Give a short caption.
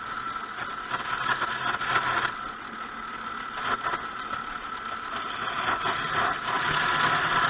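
Wood lathe running with a steady motor whine while a hand-held turning tool cuts along a spinning ash spindle, the rough scraping hiss of the tool shaving the wood varying as the cut goes on.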